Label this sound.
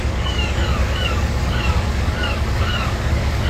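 harbour ambience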